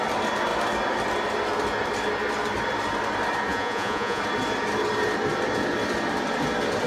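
Three-rail O-gauge model train running on its track: a steady electric motor hum and wheel rumble.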